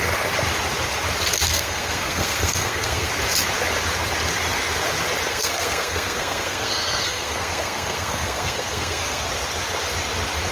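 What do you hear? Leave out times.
Steady rushing of a forest stream.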